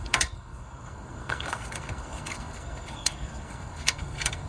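Scattered light clicks and taps of metal parts as wing nuts are unscrewed from a Dyna-Glo RMC-95 kerosene heater's burner housing, with a sharper click about a third of a second in and a cluster of small ticks near the end.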